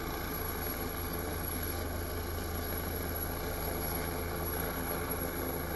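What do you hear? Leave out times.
Helicopter turbines and rotors running.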